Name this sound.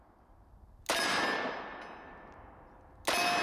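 revolver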